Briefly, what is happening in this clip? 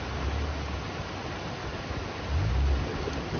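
Toyota Land Cruiser 80's engine revving up and easing off several times in low swells as it crawls over rocks, over the steady rush of a stream running over stones.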